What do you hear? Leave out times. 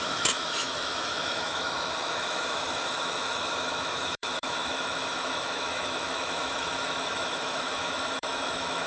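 Oxygen-and-gas glassworking torch burning with a steady hiss.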